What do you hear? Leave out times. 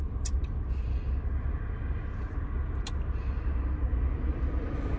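Car engine idling, heard inside the parked car's cabin as a steady low rumble, with a few faint clicks scattered through it.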